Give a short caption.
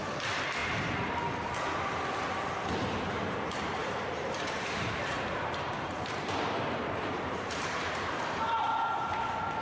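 Youth ice hockey game heard from the stands: scattered shouts from spectators, players and coaches, with repeated thuds and slams of the puck, sticks and bodies against the boards and glass.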